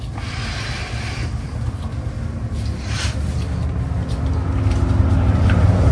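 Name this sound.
engine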